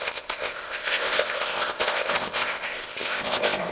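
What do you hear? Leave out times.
Inflated latex 260 twisting balloons rubbing against each other and the hands as they are twisted and positioned.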